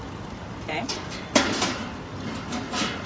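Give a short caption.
Metal knocks and clanks from handling a Cobb grill's metal parts.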